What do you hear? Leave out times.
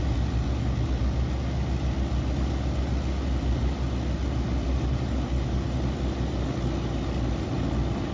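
Avro Lancaster bomber's Rolls-Royce Merlin V12 piston engines idling on the ground, a loud, steady running sound.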